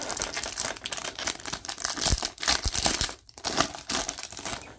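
Foil wrapper of a Topps Inception baseball card pack crinkling and tearing as it is opened by hand, a dense run of crackles that dies down near the end.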